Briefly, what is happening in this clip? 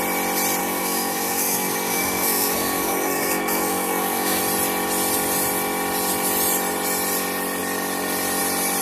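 Gravity-feed air spray gun hissing steadily as it atomises paint, with a steady mechanical hum underneath.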